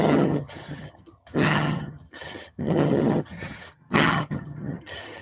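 A woman breathing hard with the effort of repeated one-arm dumbbell lifts: forceful, loud exhalations in an even rhythm, about one every second and a half, five in all.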